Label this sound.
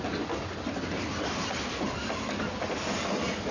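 freight car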